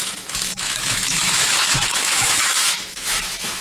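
Crinkling and rustling of packaging being handled while trading cards are sorted. It swells from about half a second in and dies away about three seconds in.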